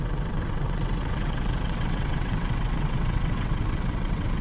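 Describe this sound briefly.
Vehicle engine idling steadily close by, a low continuous rumble with no revving.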